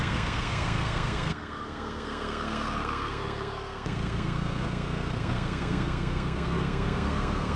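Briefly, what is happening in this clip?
Motorcycle engine running at road speed, mixed with heavy wind rush on the microphone.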